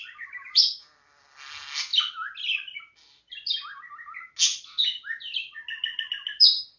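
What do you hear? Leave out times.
Budgerigar warbling: a continuous run of chirps, whistles, clicks and scratchy notes, with brief pauses.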